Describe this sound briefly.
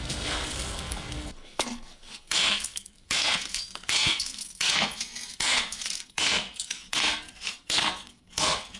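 A steady rushing noise.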